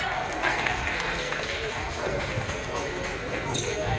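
Voices of players and spectators talking in a large gymnasium, with scattered thumps of a volleyball bouncing on the hardwood floor and a brief high squeak near the end.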